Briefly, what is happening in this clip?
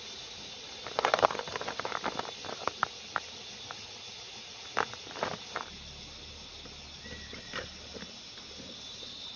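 Freshwater mussel shells clacking against each other and against a woven bamboo basket as they are put in by hand.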